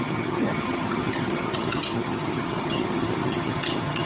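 Metal spoons and forks clinking and scraping against ceramic bowls as two people eat: about eight separate, irregular clinks over a steady low hum.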